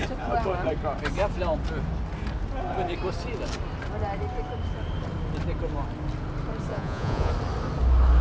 Heraklion Yacht Port - french tourists
a group of french tourists bargaining for sponges with a greek sea fisherman. they are very interested to purchase his items but no deal is done.